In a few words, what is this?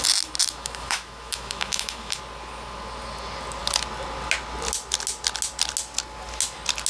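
HHO bubbles igniting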